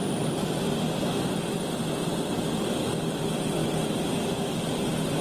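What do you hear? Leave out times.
Cabin noise of a Cessna 208 Caravan in flight: its single PT6A turboprop engine and propeller running steadily, a constant loud drone with a thin high whine above it.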